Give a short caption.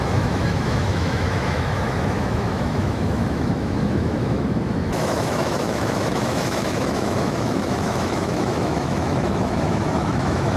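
Airliner jet engines at takeoff thrust, a loud steady roar, with the jet blast buffeting the microphone as wind noise.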